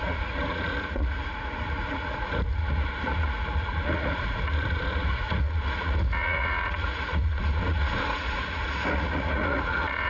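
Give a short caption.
Sailboat sailing hard and heeled: wind buffeting the microphone and water rushing along the hull, with several bursts of spray hitting the boat.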